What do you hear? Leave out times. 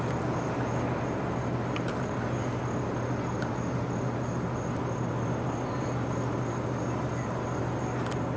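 A steady low mechanical hum over a wash of outdoor noise, like an engine or machinery running.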